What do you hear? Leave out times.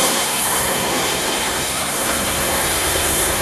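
Oxy-fuel cutting torch hissing steadily as it burns holes through a steel bunk upright.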